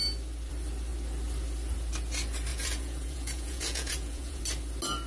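A metal clink, then light scratching of a table knife scraping lemon zest off a stainless rasp grater, and two sharp clinks of metal against a ceramic bowl near the end.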